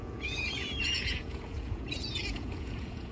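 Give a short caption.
Gulls calling in short cries several times, over a steady low background rumble.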